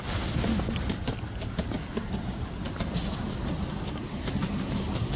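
Low rumble of a passing vehicle, with many short sharp clicks scattered through it.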